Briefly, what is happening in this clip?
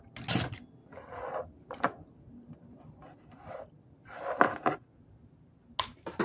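Irregular handling noises: a string of sharp clicks and short rustles, about a dozen scattered through, as the fan motor's lead wires are handled. The fan itself is not running.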